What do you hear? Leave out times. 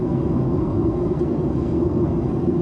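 Steady in-cabin noise of a Boeing 737-800 in descent: the hum of its CFM56-7B turbofan engines and the rush of air past the fuselage, heard from a window seat by the wing. A faint steady higher hum sits over it.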